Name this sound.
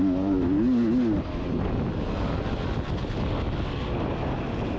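motorcycle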